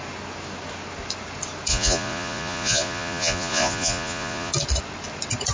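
Computer keyboard keys clicking faintly in short, irregular runs as a word is typed, starting about a second in.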